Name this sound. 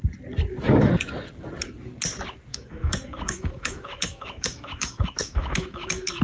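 clicking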